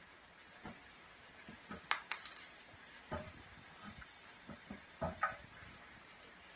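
A few knocks and clinks from a stool with a wooden seat and metal legs being handled and shifted on a wooden floor, with the sharpest metallic clinks about two seconds in.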